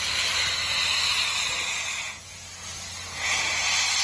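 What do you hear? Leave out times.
Pere Marquette 1225, a Berkshire (2-8-4) steam locomotive, moving slowly.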